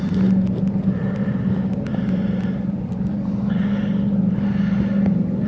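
An engine running with a steady, even-pitched low hum.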